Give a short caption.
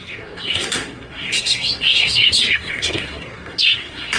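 Budgerigars chirping and chattering in quick, irregular bursts.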